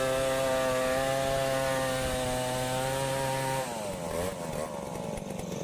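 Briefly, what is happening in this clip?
Large two-stroke chainsaw ripping lengthwise along a log at full throttle while milling planks.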